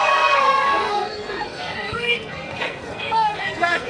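A group of children cheering in one long, held shout that breaks off about a second in, followed by the crowd's chatter.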